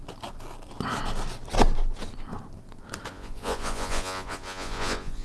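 Folding knife blade slicing through the edges of a cardboard mailing box: a run of scraping, tearing cuts, with a louder stroke about one and a half seconds in.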